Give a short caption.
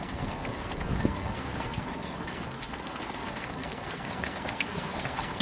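Steady rush of running water.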